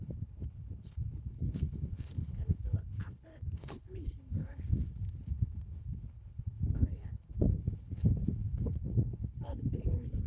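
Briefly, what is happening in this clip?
A steel spade being pushed into grassy turf by a boot, with several sharp crunching cuts through roots and soil, over a steady low rumble of wind on the microphone.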